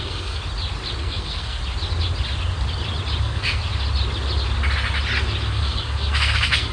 a group of birds occupying a bunch of bushes nearby.
Poznan, Poland, 1 November 2014